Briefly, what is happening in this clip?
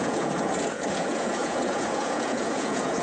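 Alpine coaster sled running along its steel trough track: a continuous rumble from the wheels on the rail.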